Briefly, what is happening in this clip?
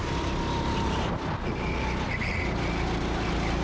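Rental go-kart engine running steadily at speed, heard on board, with a thin whine that rises and falls slightly.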